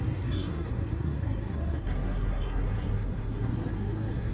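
Bajaj Pulsar 180's single-cylinder engine running at low road speed, with wind noise on the microphone and traffic around it.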